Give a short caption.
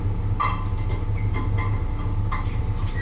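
A steady low hum throughout, with scattered knocks and clicks of dishes and utensils being handled on a kitchen counter.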